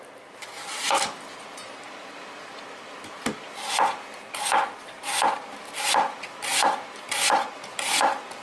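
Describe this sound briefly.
Kitchen knife chopping onion and daikon radish on a plastic cutting board.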